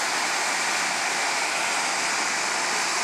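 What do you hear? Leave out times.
Steam escaping from a 600 MW power-plant boiler: a loud, steady hiss that does not change.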